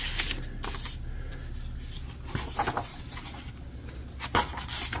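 Paper pages of a spiral-bound book being turned by hand: faint rustling, with three brief louder page rustles.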